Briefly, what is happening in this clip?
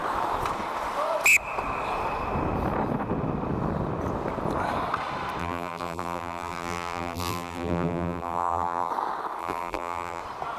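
Ice hockey skates scraping and carving on the rink ice, with sticks and puck clacking now and then.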